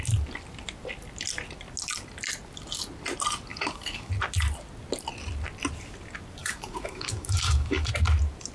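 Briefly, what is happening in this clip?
Close-miked chewing and biting of French fries, with many sharp wet mouth clicks and crunches at an irregular pace.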